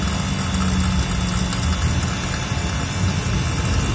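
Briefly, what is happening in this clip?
Steady low mechanical hum of a refrigerated display case's condensing unit running, with its newly fitted Secop NF11FX 1/3 HP R134a hermetic compressor.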